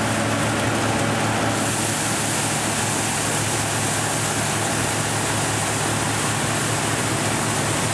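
Valasumani multicrop thresher running steadily at working speed while threshing: a steady low hum under a loud, even rushing noise.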